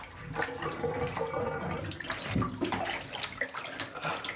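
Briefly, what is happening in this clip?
Water splashing in a bathtub as a kitten is washed by hand.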